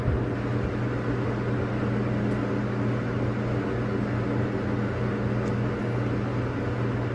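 Steady electric motor hum with a fan-like hiss, even throughout, with a few faint small clicks as a screwdriver turns a screw.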